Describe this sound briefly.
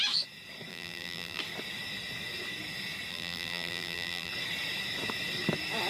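Steady trilling chorus of night insects.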